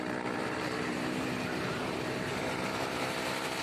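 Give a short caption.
Motor vehicles passing close by, one after another.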